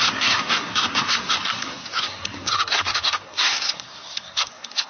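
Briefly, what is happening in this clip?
The spine of a large box-cutter blade scraped along a ferrocerium fire-starter rod to throw sparks.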